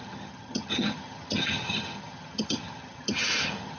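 Several faint, irregularly spaced clicks of a computer mouse as windows and a document are opened on a computer, with a soft breath about three and a half seconds in.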